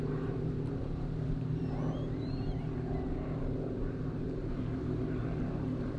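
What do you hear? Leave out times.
Offshore racing powerboat's engines running flat out at a steady speed: a loud, even drone that holds one pitch throughout.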